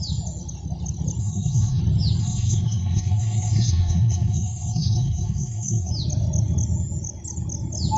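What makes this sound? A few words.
diesel locomotive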